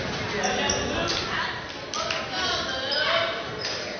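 Indistinct voices and chatter of players and spectators echoing in a school gymnasium, with a few sharp knocks of a ball bouncing on the hardwood floor.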